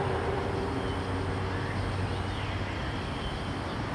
Vocal exercises test
Zoom H2n MS+XY